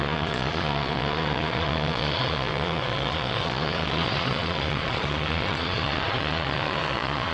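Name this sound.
jet engine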